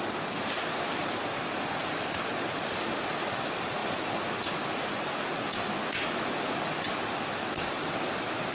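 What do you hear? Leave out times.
A hand hoe chopping and scraping into soil and plant roots: sharp clicks and knocks at irregular intervals.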